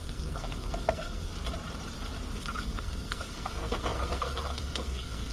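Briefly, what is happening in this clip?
Slices of ham sausage sizzling in a small thin-walled pan on a portable gas cooker, the fat frying at a steady hiss. Scattered short clicks and scrapes as the slices are turned in the pan.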